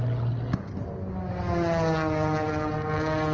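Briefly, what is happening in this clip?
Propeller race plane flying the course, its engine note falling in pitch in four long sweeps as it goes by, over a steady low drone.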